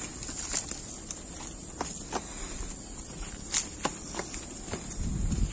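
A steady high-pitched insect drone, cicadas or crickets, with scattered light clicks and taps over it and a brief low rumble about five seconds in.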